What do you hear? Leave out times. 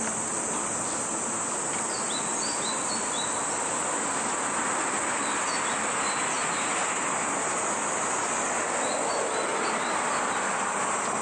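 Steady high-pitched insect drone from the trees over a wash of road traffic.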